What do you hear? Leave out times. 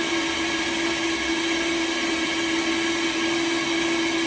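Countertop blender with a glass jug running steadily, blending a berry protein smoothie.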